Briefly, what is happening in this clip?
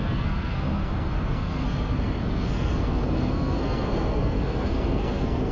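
Twin turboprop engines and propellers of a De Havilland Dash 8 Q400 running at taxi power: a steady drone with several low humming tones.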